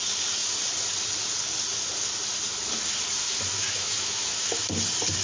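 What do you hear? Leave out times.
Washed raw chicken pieces sizzling in a hot steel karahi, a steady high hiss, while a slotted spoon stirs them.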